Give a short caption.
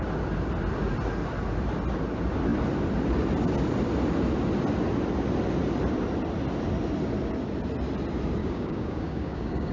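New York City Subway train running out of an underground station.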